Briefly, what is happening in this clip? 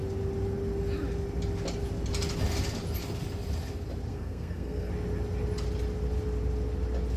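Inside a Seibu route bus under way: the engine and drivetrain run with a low rumble and a whine that rises and falls in pitch as the bus speeds up and slows, with scattered rattles and a couple of short hissing bursts.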